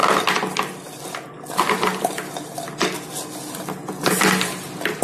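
Sugar-coated shakarpare being tipped out of a steel pot onto a plate: the pot's rim scrapes and knocks against the plate as the pieces slide out, in a few irregular bursts. The loudest come about a third of half a second in and again about four seconds in.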